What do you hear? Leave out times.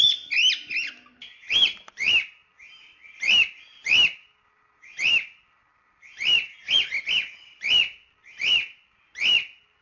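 Cockatiel singing.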